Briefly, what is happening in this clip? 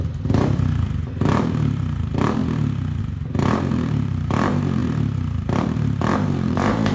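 Yamaha Exciter 155's single-cylinder engine starting up through an aftermarket stainless 304 header and PR2 slip-on muffler and idling steadily.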